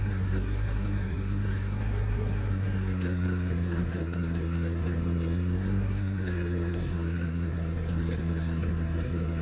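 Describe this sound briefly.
Kobelco SK042 mini excavator's diesel engine running under work.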